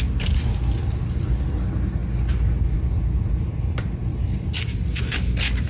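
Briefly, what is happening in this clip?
Steady low rumble of outdoor background and wind on the microphone, with a few faint scattered clicks and taps, likely handling noise from a phone moved around a car wheel.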